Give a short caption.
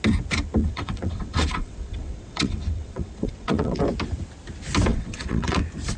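Plastic clicks, creaks and scrapes from a small flat screwdriver and a plastic pry tool levering at a Saab 9-3's dashboard vent trim panel as its retaining clips are worked loose.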